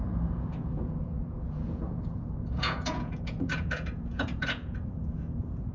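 Waltco hydraulic liftgate on a box truck being operated: a quick run of about seven metal clanks and rattles from about three to five seconds in, over a steady low hum.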